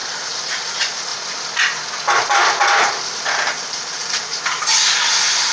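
Eggs being cracked on the edge of a dish: a few sharp taps and clinks of shell and dishware about one and a half to two and a half seconds in, followed by a soft hiss.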